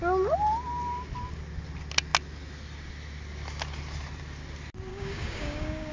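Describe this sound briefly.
Toy remote-control 4x4 monster truck driving over sand: its small electric drive motor whirs in spurts as it is throttled, with the tyres scrabbling on the sandy ground, over a steady low hum.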